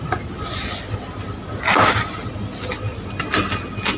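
Knife cutting through the crisp deep-fried bread crust: quiet, with one sharp crack about two seconds in and a few lighter crunches near the end.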